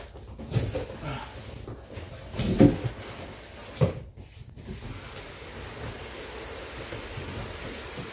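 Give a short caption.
Cardboard speaker box being handled and slid up off a foam-packed tower speaker: continuous rubbing and scraping of cardboard with scattered knocks and thumps.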